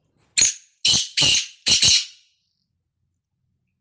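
Caged black francolin calling: a loud phrase of four rasping notes over about two seconds, the last note doubled.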